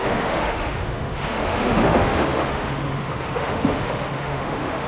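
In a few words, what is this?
surf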